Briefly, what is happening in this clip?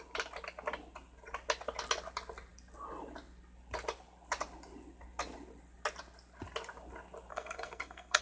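Computer keyboard being typed on in irregular runs of keystrokes.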